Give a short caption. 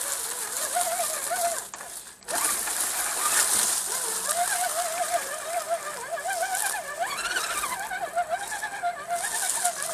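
Redcat Gen7 RC crawler's electric motor and gears whining through its onboard camera.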